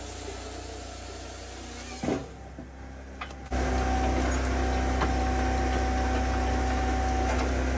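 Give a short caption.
Firewood processor running: a steady engine drone with a hydraulic tone that dips in pitch and recovers several times as the machine takes load.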